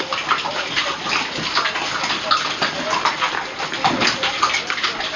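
Greyhound puppies chewing and gnawing on raw meat: a steady, irregular run of wet smacking and crunching clicks from several mouths at once.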